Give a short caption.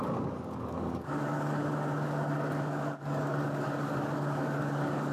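Eicher truck's diesel engine running steadily with a low, even hum.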